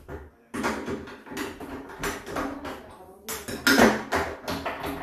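Irregular metallic clicks and rattles from a bathroom door lever handle and its lockset being fitted and worked by hand, with the loudest clack about four seconds in.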